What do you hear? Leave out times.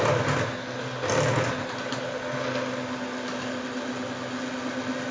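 Electric hand mixer running steadily at low speed, its beaters whisking egg-and-sugar batter in a stainless steel bowl.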